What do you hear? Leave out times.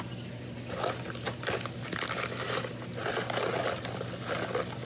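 Clear plastic treat bag and small candy packets crinkling and rustling as they are handled, in irregular bursts with light clicks, over a steady low hum.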